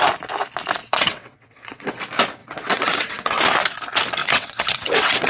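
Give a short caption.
Plastic toy cars and a plastic playset being handled: a run of irregular clicks, taps and rattles.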